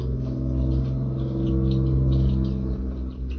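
A person humming a long, steady "mmm" with a mouthful of food, trailing off about three seconds in, with faint chewing clicks.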